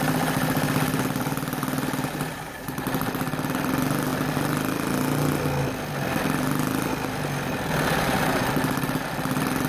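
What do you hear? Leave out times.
Homemade 10cc overhead-valve single-cylinder four-stroke engine running on its first run, each firing stroke distinct in the first part.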